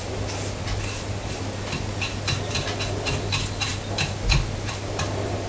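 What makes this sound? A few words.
paintbrush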